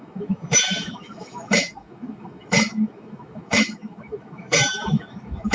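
Metronome ticking at 60 beats per minute: six evenly spaced ticks about a second apart, with the first and fifth brighter, accenting every fourth beat.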